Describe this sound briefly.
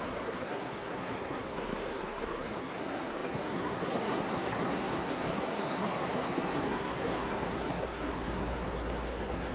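Small mountain stream flowing, a steady rush of moving water.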